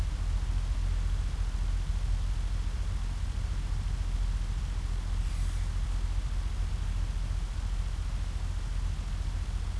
Ventilator vent I dont know how to describe this better ?